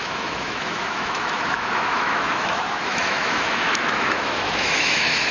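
Steady rushing noise of wind and rain heard from inside a vehicle, with a few faint ticks.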